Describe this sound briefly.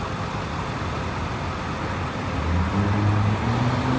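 Steady street traffic and road noise.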